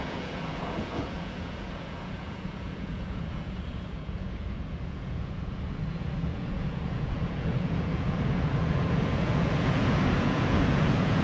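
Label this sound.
train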